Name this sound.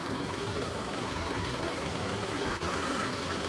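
street ambience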